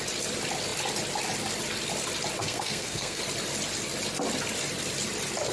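Malta being poured into a blender jar: a faint trickle of liquid, with two soft knocks about a second and a half apart near the end.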